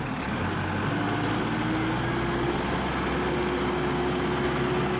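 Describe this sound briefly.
Kubota M6060 tractor's four-cylinder diesel engine running as the tractor is driven around, its pitch rising and falling several times as it is throttled up and down.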